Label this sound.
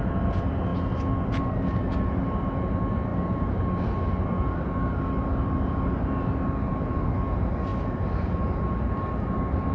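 engine drone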